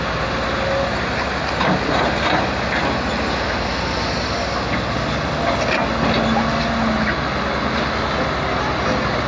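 A heavy machine's engine running steadily, with a cluster of knocks and clanks about two seconds in and another clank around six seconds in.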